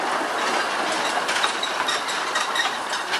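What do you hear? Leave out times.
Narrow-gauge steam train rolling past at low speed: a steady clicking and rattling of wheels on rail joints and of the wooden coaches.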